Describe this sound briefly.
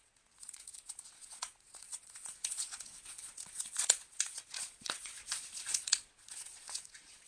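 Plastic shrink-wrap being torn and peeled off a CD, crinkling in bursts.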